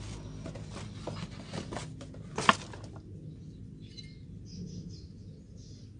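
Handling noise from an aluminium motorcycle cylinder block and its cardboard box being picked up and turned over: scattered light clicks and knocks, with one sharp click about two and a half seconds in. A low steady hum runs underneath for the first half.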